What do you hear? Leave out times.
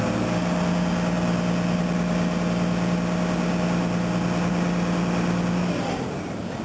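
Heavy diesel engine running steadily at idle.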